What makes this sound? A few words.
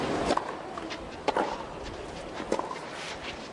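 tennis racket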